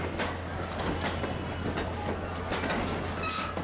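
Wooden passenger coaches rolling past close by, their steel wheels clicking and clattering irregularly over the rail joints under a steady rumble.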